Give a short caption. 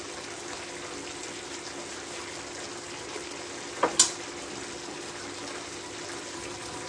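Pan of tomatoes and broth simmering on the hob, a steady bubbling hiss under a faint hum.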